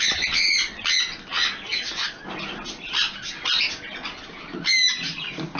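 Sun conures squawking: a run of short, high-pitched calls in the first two seconds, fainter calls after, and one loud, harsh call about five seconds in.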